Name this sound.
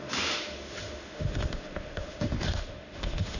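knocks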